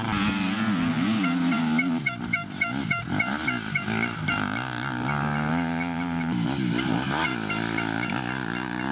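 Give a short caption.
Off-road enduro motorcycles racing on a dirt special test, their engines revving up and down again and again as the riders accelerate, shift and back off through the turns.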